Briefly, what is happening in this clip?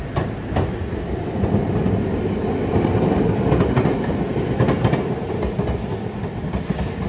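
Milan Peter Witt streetcar No. 1815 rolling past on its rails.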